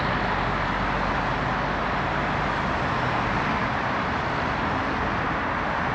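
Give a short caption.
Steady road traffic: a continuous wash of car noise that holds at one level without letting up.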